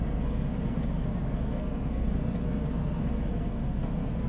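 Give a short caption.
Semi truck's diesel engine idling steadily, heard from inside the cab.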